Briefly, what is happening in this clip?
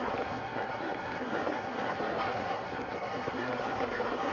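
Heavy construction machinery for horizontal auger boring running steadily: an even engine-and-hydraulics drone with several steady whining tones.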